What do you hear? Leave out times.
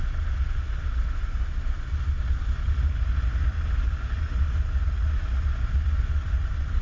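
Harley-Davidson Dyna Super Glide's V-twin engine running at a steady cruise, heard from the rider's seat as a constant deep drone with no change in pace.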